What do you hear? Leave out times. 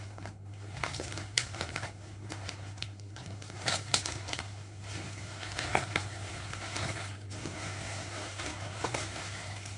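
Plastic courier mailer bag crinkling and tearing as it is cut with scissors and pulled open by hand, with scattered sharp crackles.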